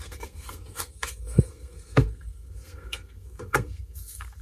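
Spice shaker bottles being handled: a string of light clicks and knocks, about one every half second to second, as the bottles are shaken and set down on a plastic tote lid. A low steady hum runs underneath.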